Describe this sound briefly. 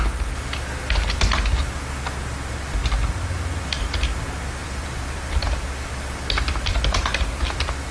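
Typing on a computer keyboard: irregular keystrokes in bursts.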